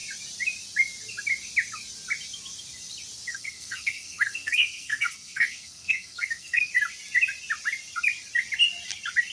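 A songbird singing vigorously high in a tree: a fast, unbroken string of short chirps and whistled notes that grows denser from about three and a half seconds in, over a faint steady high hiss.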